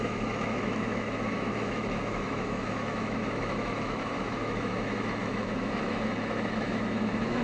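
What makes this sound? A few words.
jet ski engine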